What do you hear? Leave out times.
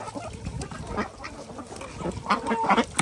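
A flock of poultry calling: many short, overlapping squawks and quacking-like calls.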